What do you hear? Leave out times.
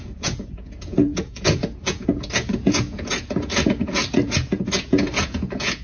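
Hand socket ratchet clicking in quick runs, with short pauses, as the mounting bolts of a golf cart solenoid are tightened.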